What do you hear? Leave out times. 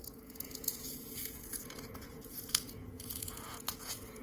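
A cardstock trading card being torn open by hand, its tear strip pulled and the layers peeled apart: faint crackling tears and scattered sharp ticks of paper, over a faint steady low hum.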